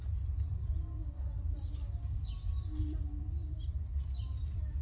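Small birds chirping repeatedly in the background, short high chirps every half second or so, over a steady low rumble.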